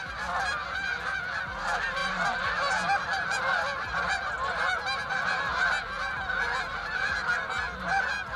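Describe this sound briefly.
A flock of Canada geese honking in flight.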